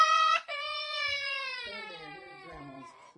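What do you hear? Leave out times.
Toddler crying hard.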